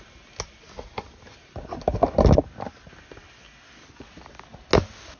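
Handling noise from a handheld phone camera being moved: scattered soft clicks, a short spell of rustling about two seconds in, and a sharp click about five seconds in.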